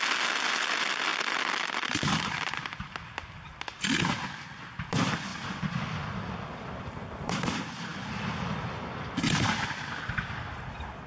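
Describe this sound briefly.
Fireworks display.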